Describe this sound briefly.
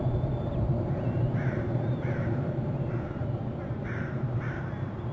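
Crow cawing.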